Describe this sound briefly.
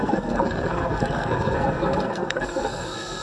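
Scuba diver's breathing heard underwater.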